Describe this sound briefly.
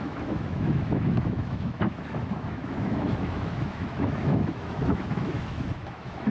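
Wind buffeting the microphone in uneven low gusts, over the wash of choppy sea water and waves around a wooden longtail boat.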